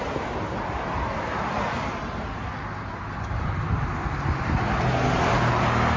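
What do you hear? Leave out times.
Road traffic going by close at hand.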